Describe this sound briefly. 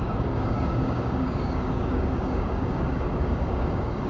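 Short, high squeaky calls from peregrine falcons at the nest during a feeding.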